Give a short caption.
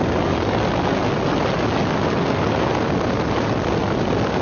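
Motorboat running at speed on open water: a steady engine drone blended with the rush of water and wind on the microphone.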